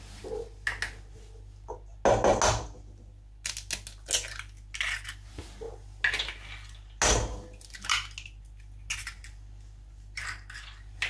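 Eggs being cracked on a stainless steel bowl and broken open over minced beef: sharp knocks of shell on metal, loudest a little over one and a half seconds in and again about six and a half seconds in, with smaller clicks and crunches of eggshell between them.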